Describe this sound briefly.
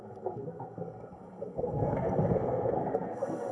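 Scuba diver's breathing through a regulator, heard underwater.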